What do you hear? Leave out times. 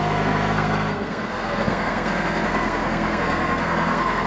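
Caterpillar 3304 four-cylinder diesel engine of a D4H-LGP crawler dozer running steadily.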